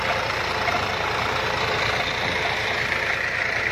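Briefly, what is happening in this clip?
HMT 5911 tractor's diesel engine running steadily while the tractor pulls a leveller across the field.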